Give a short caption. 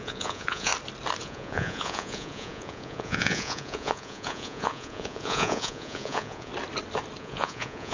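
Close-miked eating of braised beef bones with marrow: biting into and chewing the meat on the bone, full of sharp clicks and wet mouth sounds, over a steady low hum.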